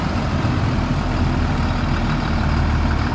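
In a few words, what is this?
motorhome engine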